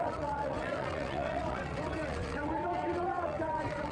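Many overlapping voices of press photographers calling out to the couple they are shooting, a steady din of shouted speech with no single clear voice.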